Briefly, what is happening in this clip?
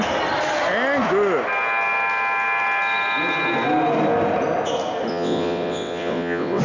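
Game sounds in a gym: a basketball dribbling and bouncing on the hardwood, with voices echoing in the hall.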